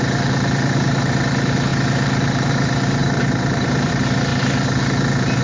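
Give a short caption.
Small airbrush compressor running with a steady, even hum; it is a quiet-running unit.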